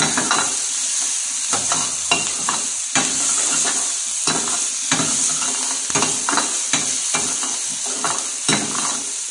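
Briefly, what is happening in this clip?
Diced onion, garlic and yellow and green capsicum sizzling steadily in olive oil in a stainless steel frying pan, with frequent scrapes and knocks of a steel ladle against the pan as the vegetables are stirred and tossed.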